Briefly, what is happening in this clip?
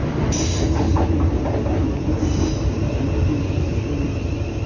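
Class 455 electric train running, heard from inside the carriage: a steady low rumble of wheels on the track.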